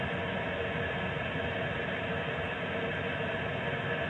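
Steady radio static from a receiver: an even hiss with a faint underlying hum.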